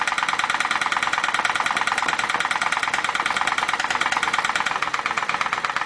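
PMR 1B1 1880's steam drilling engine, a 1-inch-bore double-acting horizontal model steam engine, running steadily on steam with a rapid, even beat.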